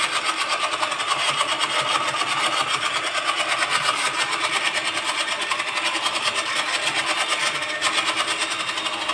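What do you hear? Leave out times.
Electric hand mixer running steadily, its beaters whirring through cake batter as an egg is beaten into creamed butter and sugar.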